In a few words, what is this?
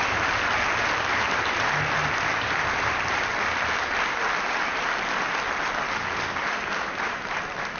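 applause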